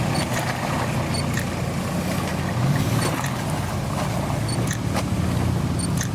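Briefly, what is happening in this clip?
Isuzu Trooper's engine running at low revs as the 4x4 crawls over rocks, the pitch shifting a little with the throttle, with a few faint knocks.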